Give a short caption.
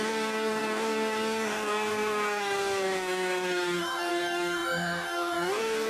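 Husqvarna 572 XP two-stroke chainsaw at full throttle, cutting through a thick log.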